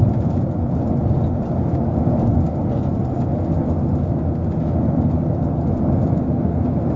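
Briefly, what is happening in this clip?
A car driving at steady speed on a highway, its engine and tyre noise a continuous low rumble.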